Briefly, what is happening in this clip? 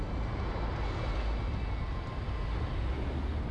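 Steady low rumble and hiss of a moving vehicle.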